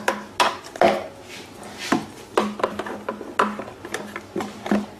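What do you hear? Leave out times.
Irregular metallic clicks and clinks of hand tools, pliers and locking forceps, knocking and snapping while a fuel hose and spring hose clamp are worked into place inside a generator frame.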